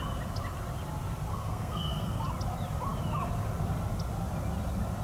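Distant pack of deer-chasing hounds baying on a chase, heard faintly as a scatter of short calls over a steady low rumble.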